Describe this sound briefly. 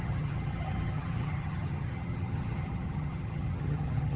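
DAF XF truck's diesel engine running steadily on the road, a low drone with tyre and road noise. A few brief swishes pass over it.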